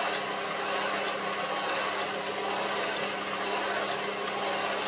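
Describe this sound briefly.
Small lathe running steadily with a steady hum as a steel shaft spins in its chuck and is hand-sanded with an abrasive pad.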